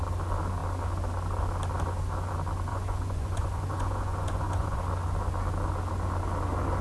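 Steady low electrical hum and hiss of a recording's background noise, with a few faint, sharp clicks scattered through it.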